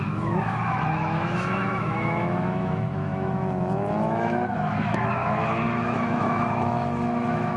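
Mitsubishi Lancer Evolution IX drifting: its turbocharged four-cylinder engine revs up and down as the throttle is worked, over a continuous tyre squeal and skid.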